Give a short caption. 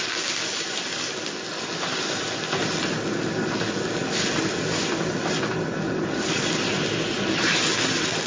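Beef pieces sizzling in hot oil in a steel wok as they are sautéed, a steady hiss that swells and eases as a spatula stirs them.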